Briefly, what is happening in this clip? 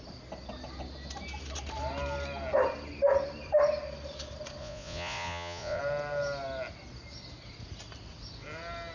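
Repeated bleating from sheep and a goat, long wavering calls in bunches. Sharp knocks are the loudest sounds, a few times, as the two sheep butt heads.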